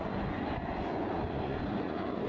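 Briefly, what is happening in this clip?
Engines of twin-engine jet airliners climbing out overhead after takeoff: a loud, steady roar with a whine that slowly falls in pitch as the plane passes.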